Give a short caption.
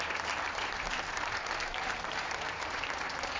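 Audience applauding steadily: many hands clapping together as a continuous patter.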